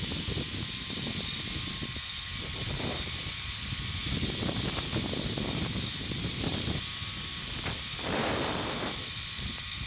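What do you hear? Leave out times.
Zip line trolley pulleys running fast along the steel cable with a steady, loud hiss and a faint wavering whine, while wind buffets the microphone in irregular gusts.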